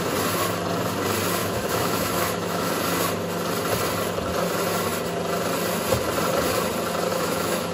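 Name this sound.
metal saw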